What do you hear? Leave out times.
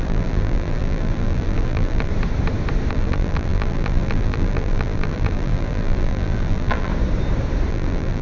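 Small electric welder's arc crackling and hissing steadily while welding.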